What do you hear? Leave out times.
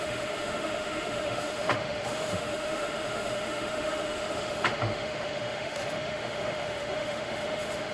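Milling machine spindle running with a steady hum while a long 0.201-inch tap drill is hand-fed down through a chain sprocket's hub to make the hole for a 1/4-20 set-screw thread.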